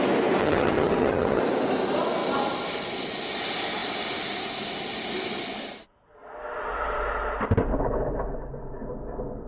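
A shaving-foam aerosol can burst open by a power hammer press: pressurised foam and propellant blasting out in a loud hiss that slowly dulls and then cuts off suddenly. After that comes a duller, lower rumble with one sharp knock about seven and a half seconds in.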